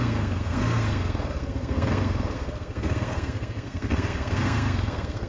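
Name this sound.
motorcycle engine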